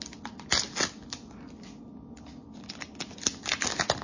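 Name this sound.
card pack wrapper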